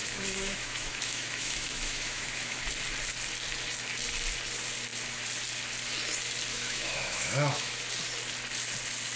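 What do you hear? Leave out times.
Meat sizzling on the grill plate of an electric tabletop grill and hot pot: a steady frying hiss with small crackles, over a low steady hum.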